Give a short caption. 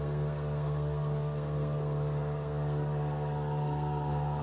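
Hangkai 3.6 hp single-cylinder two-stroke outboard motor running steadily, its pitch wavering only slightly as the boat moves along.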